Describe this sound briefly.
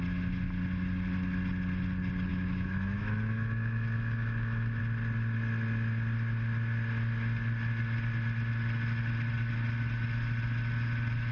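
Yamaha TMAX maxi-scooter's parallel-twin engine running at high, steady revs under load, held there by its CVT, over rushing wind.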